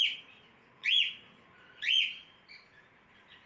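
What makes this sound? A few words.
budgerigar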